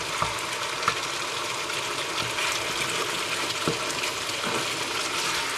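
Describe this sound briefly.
Hassar fish and eddoes in curry sauce sizzling steadily in a frying pan while a wooden spoon stirs and turns them, with a few light clicks of the spoon against the pan.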